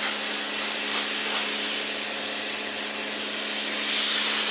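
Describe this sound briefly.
Pressure washer running.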